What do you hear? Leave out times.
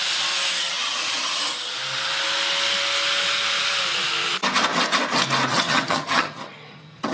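Angle grinder with a cutting disc running under load as it cuts a hole through a sheet-metal control-panel enclosure: a steady grinding hiss over a held motor whine, broken off briefly a few times.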